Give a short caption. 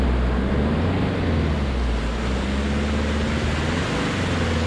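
Off-road 4x4's engine revving up and down as the vehicle pushes through deep, waterlogged mud ruts, with a steady rumble and wind noise across the rooftop microphone.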